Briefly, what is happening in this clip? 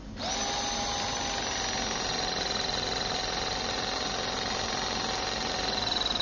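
REMS battery press tool running a press cycle, its jaws crimping a copper press-fit tee onto the pipe.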